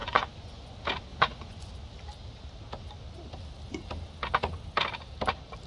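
Irregular light clicks and taps, about a dozen scattered in small clusters, over a faint low rumble.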